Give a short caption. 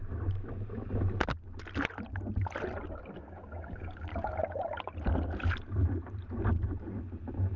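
Rough sea water sloshing and splashing around a sea kayak, with a heavy, pulsing low rumble as waves and wind buffet the camera housing.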